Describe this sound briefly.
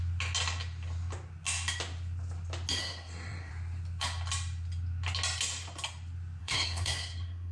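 Hand tools working on a Suzuki SV650 engine: ratchet clicks and clinks and knocks of metal parts in quick irregular strokes.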